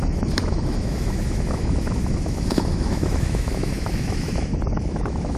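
Wind buffeting the microphone in a steady rumble, over the rush of seawater breaking around a container ship's bulbous bow.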